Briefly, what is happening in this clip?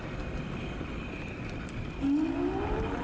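Wolf Warrior electric scooter's dual 1200-watt motors whining under wind noise on the microphone.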